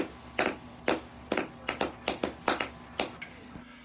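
One person clapping hands, about a dozen sharp, unevenly spaced claps that stop a little over three seconds in.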